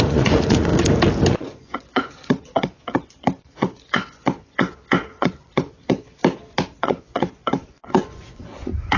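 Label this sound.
mortar and pestle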